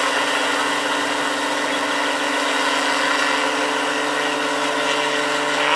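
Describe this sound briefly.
Large electric scale model helicopter (AS-350 Ecureuil, 2.5 m rotor) in flight: the whine of its electric motor and rotors.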